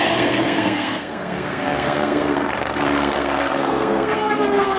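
Race car engines: loud engine noise for about two seconds, then an engine note that slowly falls in pitch as a car goes by.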